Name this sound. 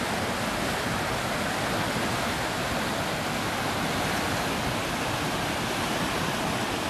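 river rapids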